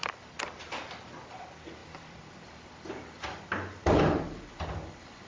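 A door slamming shut, one loud bang with a short ringing tail about three-quarters of the way through, followed by a smaller thump; a few light taps come before it.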